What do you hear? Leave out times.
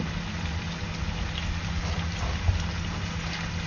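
Turmeric-marinated chicken pieces sizzling steadily in hot oil in a nonstick pan, with a few light taps and scrapes of a metal spatula against the pan as the pieces are moved apart.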